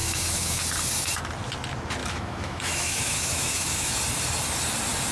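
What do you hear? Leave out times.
Aerosol spray-paint can hissing in long steady bursts, broken by three short pauses, as a coat of orange paint goes onto a clear Lexan RC car body.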